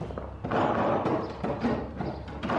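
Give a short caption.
Wooden boards and a metal trestle frame knocking and clattering as they are put together into a table, in four loud bouts.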